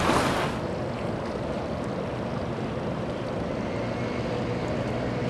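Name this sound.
outboard motor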